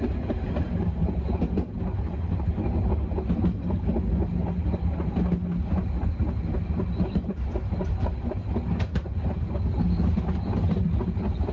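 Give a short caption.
Harz narrow-gauge train running along the line, heard from on board: a steady rumble from the wheels and carriage, with the clickety-clack of wheels over the rail joints.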